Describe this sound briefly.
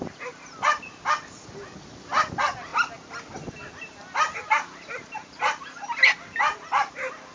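Dogs barking and yelping in short, repeated yaps that come in irregular clusters, with a faint steady low hum underneath.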